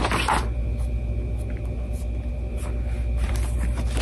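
Sheets of drawing paper rustling as they are handled and turned, once at the start and again near the end, with a few faint ticks between over a steady low room hum.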